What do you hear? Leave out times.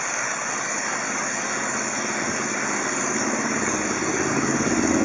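Waterfall: a steady, unbroken rush of water falling down a rock face.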